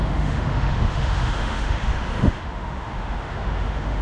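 Steady low rumble of outdoor background noise with no clear engine note, and a single sharp knock a little past halfway.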